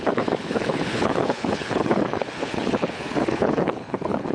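Strong wind gusting and buffeting the microphone, a rough, constantly fluctuating rumble and roar.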